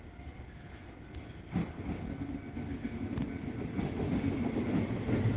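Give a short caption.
Shinano Railway 115 series electric train pulling into a platform. Its wheels clack over rail joints as it comes closer and louder.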